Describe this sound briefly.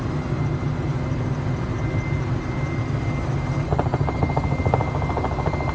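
Helicopter heard from inside the cabin, running steadily: a constant low rumble with a steady whine over it.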